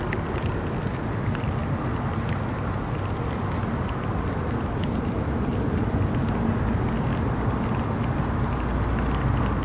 Rua da Praia, Pinhão, Portugal - Noite, chuva - Rua da Praia, Pinhão, Portugal
Noite, chuva - Rua da Praia, Pinhão, Portugal Mapa Sonoro do Rio Douro. Night and rain in Pinhao, Portugal. Douro River Sound Map
19 February 2014